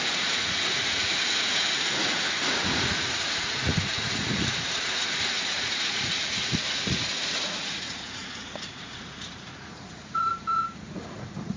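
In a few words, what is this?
wind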